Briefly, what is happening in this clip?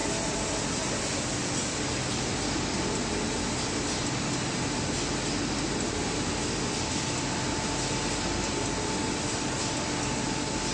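Steady machinery and airflow noise of an automatic reciprocating spray-painting line for wood panels, with the spray booth's air extraction running. A constant high whine sits over the even rush of air.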